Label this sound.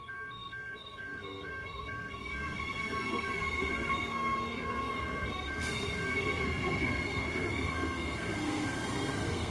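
level crossing bell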